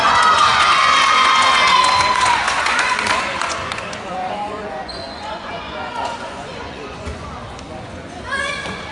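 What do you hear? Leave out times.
Girls' volleyball rally in a gymnasium: the ball struck with short thumps while players call out and spectators shout.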